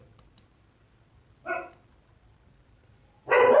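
A dog barks once, briefly, about two seconds in, preceded by two faint clicks.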